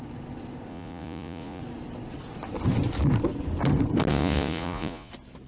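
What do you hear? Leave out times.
Close thunderclap.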